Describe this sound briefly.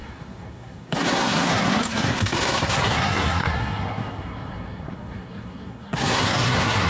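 Fireworks fired from ground racks at close range.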